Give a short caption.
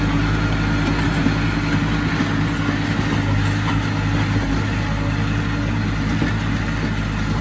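Komatsu D20P bulldozer's diesel engine running at a steady speed.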